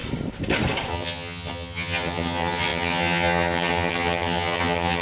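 Small wheels of a wheeled engine stand rolling over rough concrete as men push it, with a steady clattering rattle from the stand and the engine riding on it.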